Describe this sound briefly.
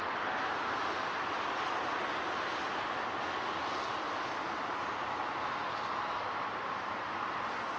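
Boeing 747-8F's four GEnx-2B turbofan engines running on the landing rollout: a steady rush with a faint whine.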